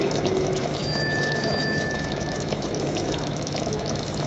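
Stockfish, potato and tomato stew simmering in a pot near the end of cooking: faint steady bubbling with many small pops.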